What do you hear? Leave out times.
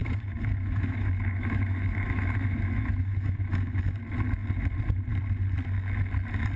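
Steady low rumble and wind noise on an action camera mounted on a cyclocross bike riding a dirt singletrail, from trail vibration and air rushing past the camera.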